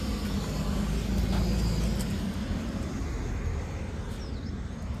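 A car passing on the street, its low engine and tyre rumble swelling about a second in and fading away.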